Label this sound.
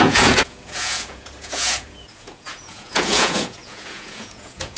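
handsaw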